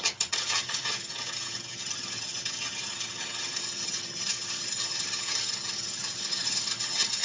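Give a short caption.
Arc welding a bead onto a worn mild-steel forging die to build up the worn spots.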